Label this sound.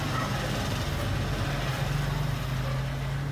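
engine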